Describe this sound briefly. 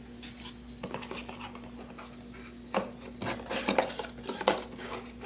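Cardboard packaging and small plastic parts being handled.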